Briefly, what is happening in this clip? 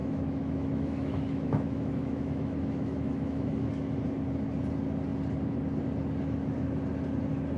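Reef aquarium powerheads and pumps running: a steady hum with one constant tone over an even hiss.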